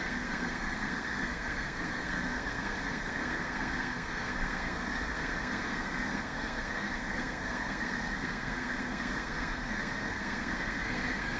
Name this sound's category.
Soundscapes > Nature